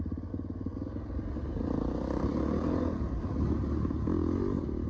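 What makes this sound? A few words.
dirt bike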